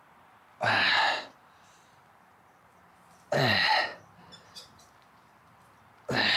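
A man's hard, sighing exhalations with voice, one per rep, each about two-thirds of a second long and falling in pitch; there are three of them, about three seconds apart. They are the sound of a lifter straining through the reps of a heavy set.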